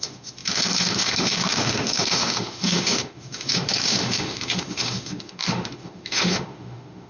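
Paper wrapper of a baseball card pack crinkling and tearing as the pack is opened: a dense crackle of many small snaps lasting about six seconds, with a few sharper snaps near the end.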